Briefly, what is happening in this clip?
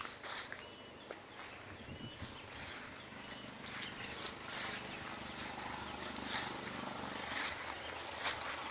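Insects chirring in a steady high-pitched drone.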